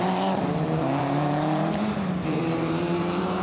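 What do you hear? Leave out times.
Mitsubishi Lancer Evolution IX rally car's turbocharged four-cylinder engine accelerating hard.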